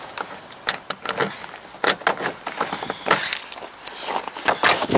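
A run of irregular clicks, rattles and knocks of handling around a car, with louder clusters about two seconds in, a little past three seconds, and near the end.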